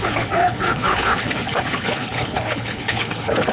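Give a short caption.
Chickens clucking.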